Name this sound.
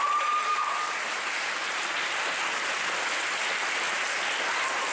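applause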